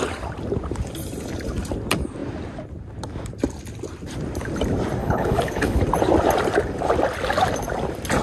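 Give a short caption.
Water sloshing and steps from wading along the edge of a small stream.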